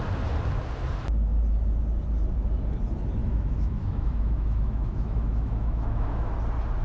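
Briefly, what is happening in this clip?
Steady road and engine noise from a moving vehicle, with wind buffeting the microphone.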